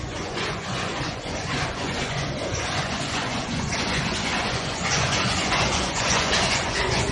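Jacquard looms weaving silk saree fabric: a rhythmic mechanical clatter of repeated sharp strokes over a steady machine drone, growing louder about five seconds in.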